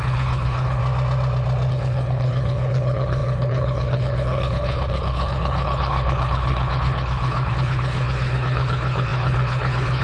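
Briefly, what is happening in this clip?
Straight-piped diesel pickup engine idling steadily through an 8-inch exhaust stack, with a low, even pulse.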